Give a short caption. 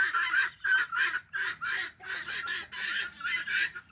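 A flock of domestic guinea fowl giving their harsh alarm squawk.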